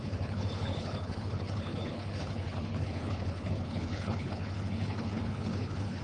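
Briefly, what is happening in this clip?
Iveco Tector truck's diesel engine idling steadily, a low even hum.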